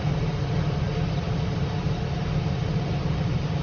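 Steady low background rumble with a faint, even hiss.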